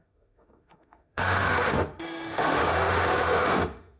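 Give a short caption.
A handheld power tool run in three loud bursts: a short one.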